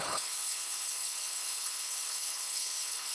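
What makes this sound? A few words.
milling machine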